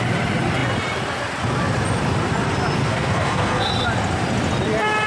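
Congested city-street traffic: the steady din of motorcycle and car engines in a traffic jam, with a vehicle horn honking near the end.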